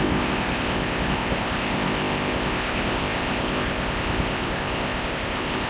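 Steady loud rushing noise with a faint low hum underneath, unchanging throughout: background noise on an open microphone.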